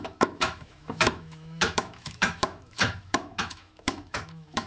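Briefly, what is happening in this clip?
Hand adze (keser) chopping into a mulberry-wood saz body as it is hollowed out.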